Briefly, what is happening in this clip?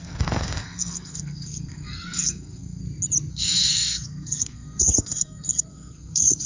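Female blue-crowned hanging parrots (serindit) calling: bursts of shrill, very high-pitched chirps, with a few longer, harsher screeches mixed in.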